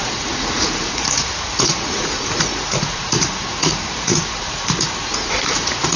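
Laptop keyboard being typed on: about twenty quiet single keystrokes at an uneven pace, entering an SSH login command and password.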